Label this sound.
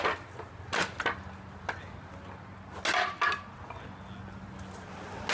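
hammer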